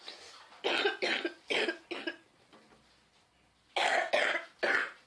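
A boy coughing hard in two fits of short, sharp coughs, a few about a second in and a louder run about four seconds in.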